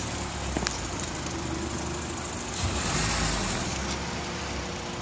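Car engine idling steadily under a light hiss, with a few faint clicks.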